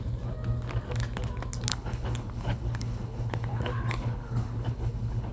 Sound effects > Objects / House appliances
We were wrapping presents for my daughter's birthday and I decided to stop and ball up the scrap cellophane wrap. This sound was recorded using a Samsung Galaxy S23+ with the mobile app "WaveEditor" and finessed it with Adobe Audition.